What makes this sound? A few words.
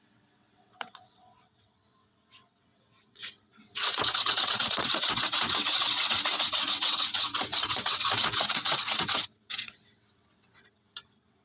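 rubbing block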